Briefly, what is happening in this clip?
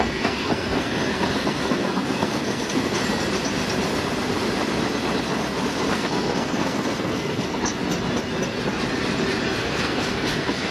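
Empty CSX crosstie rack cars of a freight train rolling past close by: a steady, loud clatter of steel wheels clicking over the rail joints.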